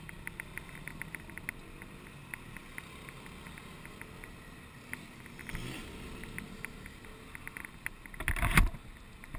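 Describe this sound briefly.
Steady motorcycle-riding noise in town traffic: engine and wind rumble on the camera.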